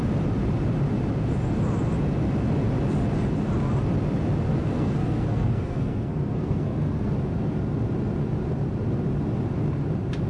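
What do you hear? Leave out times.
Steady, deep cabin roar of a Boeing 787-9 in flight, its GE GEnx engines and the airflow heard from a window seat beside the wing.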